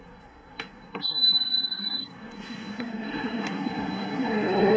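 Air fryer started: a button click, then one high beep about a second long. A fan then spins up over a couple of seconds, its pitch rising and settling into a steady whirring hum as the 1500 W load comes on.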